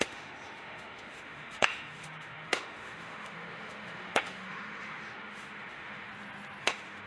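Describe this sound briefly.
Fiskars X27 splitting axe striking and splitting firewood rounds set on the ground.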